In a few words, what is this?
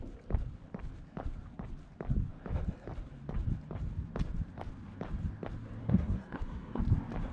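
footsteps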